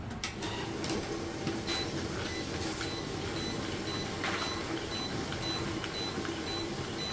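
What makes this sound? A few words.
conveyor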